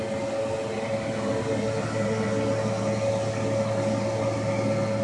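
Boat blower fan running steadily in a homemade air cooler: a steady motor hum and whine over the rush of moving air.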